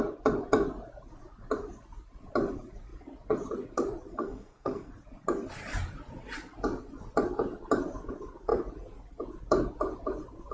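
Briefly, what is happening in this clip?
Marker pen writing on a whiteboard: faint, irregular short strokes and taps as words are written out.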